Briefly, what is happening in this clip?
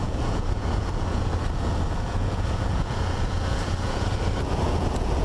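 Onboard sound of a dual-sport motorcycle riding a dirt road: steady engine and tyre noise, with heavy wind buffeting on the microphone.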